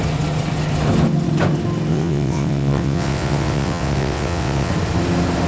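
Engines of lifted off-road rigs idling, a steady low hum. The engine note changes about a second in and again about three seconds in, with a couple of brief knocks in between.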